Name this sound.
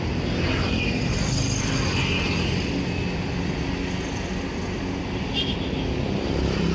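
road traffic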